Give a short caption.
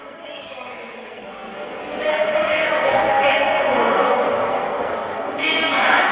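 Small crowd applauding in an ice rink.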